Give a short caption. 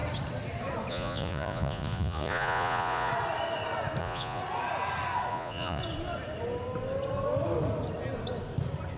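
Volleyball play in a gym: players' voices calling out over many short sharp knocks of the ball being hit and bouncing on the hardwood floor.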